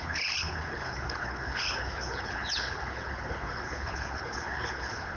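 Birds chirping in short, scattered high calls, a few with a quick downward sweep, over a steady low outdoor rumble.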